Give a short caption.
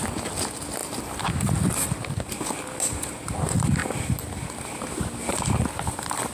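Footsteps on a forest floor, crunching through dry leaf litter and dead twigs, with irregular sharp snaps of sticks underfoot.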